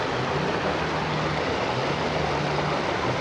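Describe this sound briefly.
Shallow, rocky stream flowing over stones: a steady rushing of water.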